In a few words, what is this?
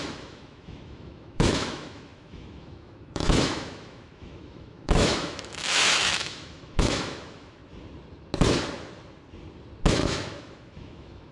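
fireworks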